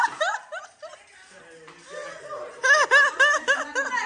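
Women laughing: a run of quick laughs in the first second, a quieter lull, then another burst of laughter near the end.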